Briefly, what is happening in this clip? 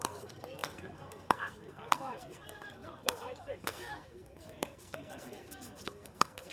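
Pickleball paddles hitting a plastic ball in a fast rally.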